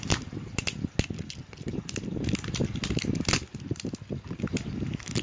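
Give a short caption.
Plastic shrink-wrap on a plastic surprise egg being crinkled and peeled off by hand, a busy run of small irregular crackles and rustles.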